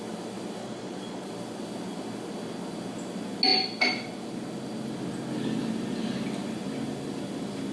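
A whiskey tasting glass set down on a counter: two short clinks of glass about a third of a second apart, a little before halfway through, over quiet room tone.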